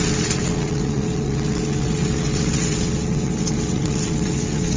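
A steady low hum made of several held tones, with a faint steady high whine above it.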